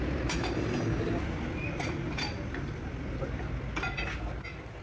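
Steel hand tools clinking and knocking against a Hino truck gearbox casing under repair: a handful of sharp metallic clinks a second or so apart, over a steady low rumble.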